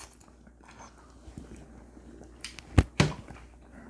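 People eating jokbal with chopsticks: faint chewing, with a few sharp clicks about three seconds in, one much louder than the rest.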